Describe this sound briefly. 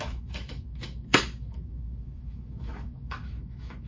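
Scattered clicks and taps of a SteelBook disc case being handled, shut and put back together.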